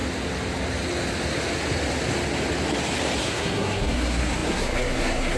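Small sea waves washing and splashing against shoreline rocks, a steady hiss of surf that grows a little louder and fuller about four seconds in.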